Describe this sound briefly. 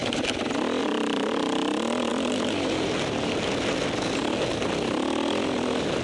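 Off-road motorcycle engine heard from on board, its pitch rising and falling again and again as the rider opens and closes the throttle along the trail, under a steady rushing noise.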